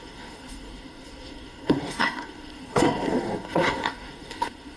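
Plates being set down on a table and clattering with cutlery: three sharp knocks with short rattles, about 2, 3 and 4 seconds in, the middle one the loudest.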